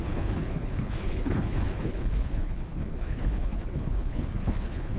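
Wind buffeting the microphone, a loud steady rumble, over faint crunching steps of someone walking across snow-covered lake ice.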